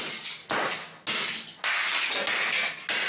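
Hammer blows smashing the broken plastic housing and circuit boards of a small CRT TV / radio / clock combo, about seven strikes a little over half a second apart, each followed by clattering, breaking fragments.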